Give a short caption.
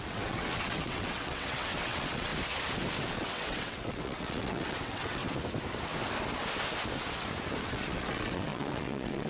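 Small ocean waves breaking and washing on a sandy shore, with wind buffeting the microphone.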